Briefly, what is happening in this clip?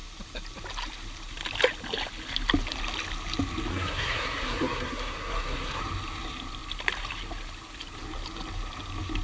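Kayak paddle strokes through shallow water and lily pads, the blades dipping and splashing.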